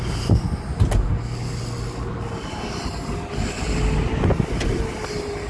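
Ford Focus CC's electro-hydraulic folding hardtop retracting: the hydraulic pump whines steadily while the roof panels fold and the boot lid lifts, with a few knocks from the roof mechanism along the way.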